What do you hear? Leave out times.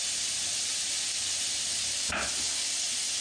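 Pieces of kidney sizzling in oil in a frying pan over high heat.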